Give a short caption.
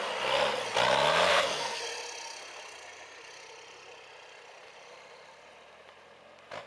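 Off-road 4x4's engine revving hard as it climbs a steep dirt slope.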